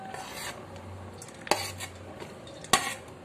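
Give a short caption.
A metal spoon and a ceramic plate clink and knock against a steel mixing bowl as chopped cabbage, carrot and capsicum are scraped off the plate into it. The sharp clinks come irregularly, about a dozen of them.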